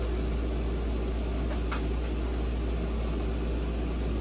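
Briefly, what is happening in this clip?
A few sharp clicks and snips of clippers cutting the plastic shipping straps off a 3D printer's print head.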